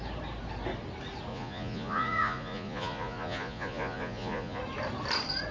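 A single clucking call from a fowl about one and a half seconds in, over faint chirping of small birds, and one sharp click about five seconds in as the wire bird cage is handled.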